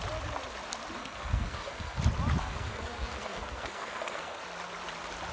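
Floodwater rushing and splashing as it pours across a submerged road, with people wading through it; a louder low rumble comes about one and a half seconds in.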